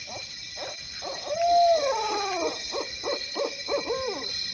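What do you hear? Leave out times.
Barred owls calling at night: bouts of rapid, cackling hoots mixed with drawn-out, arching notes, coming in five bursts separated by short pauses. The last burst is the longest, with several call series overlapping. Faint steady high-pitched tones run underneath.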